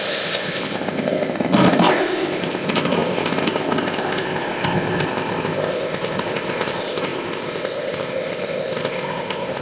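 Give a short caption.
An engine running steadily.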